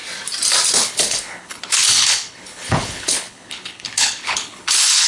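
Action of a 1945 Springfield M1 Garand rifle being worked by hand for a function check after reassembly: about five sharp metal clacks roughly a second apart as the operating rod and bolt are drawn back and let go forward, with lighter clicks between.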